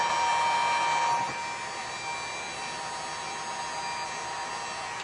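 Electric heat gun blowing steadily, a hiss with a steady whine, heating the bend of a mirror stem to soften it. It cuts off abruptly near the end.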